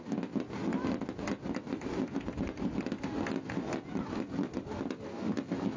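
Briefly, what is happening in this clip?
Aerial fireworks bursting and crackling, many sharp pops in quick succession, over steady crowd noise.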